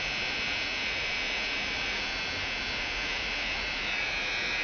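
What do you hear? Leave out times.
Cordless T-blade hair trimmer buzzing steadily as it is run along the hairline to clean up stray hairs around the ear.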